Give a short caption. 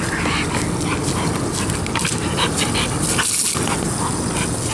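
A garden hose jet hisses and splashes on the lawn as a Vizsla chases it.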